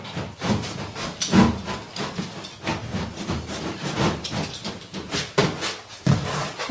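Gloved hands pushing and sliding a carpet across the floor and pressing it down along the wall edge: irregular scuffing and rustling, loudest about one and a half seconds in.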